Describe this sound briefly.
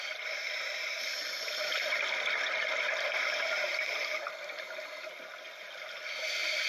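Underwater scuba sound.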